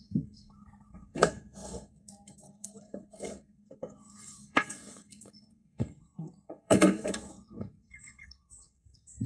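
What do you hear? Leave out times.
Wooden spatula scraping and knocking against a nonstick wok as fried noodles are scooped out, in short irregular strokes with quiet gaps between them.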